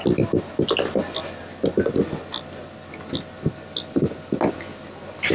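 Irregular light clicks and taps of handling noise: fingers pressing and rubbing on a plastic-wrapped model kit box held close to the microphone.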